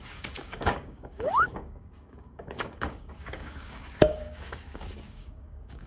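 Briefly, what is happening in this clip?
Clear plastic packaging crinkling and tearing as a foam RC plane kit is slit open with a utility knife and unwrapped, with foam parts being handled.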